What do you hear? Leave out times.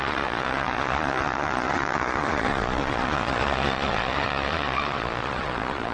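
Great Coasters International wooden roller coaster trains running along the wooden track, a steady loud rush of wheel noise.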